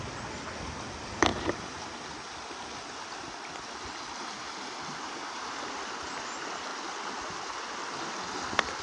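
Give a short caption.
Shallow, fast-flowing river rushing steadily over its bed, with a strong current.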